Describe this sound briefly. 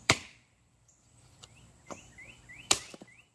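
Snow & Nealley Penobscot Bay kindling axe splitting kindling on a wooden chopping block.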